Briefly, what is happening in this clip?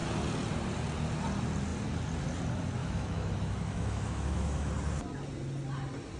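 Loud, steady city-street traffic noise with a low rumble.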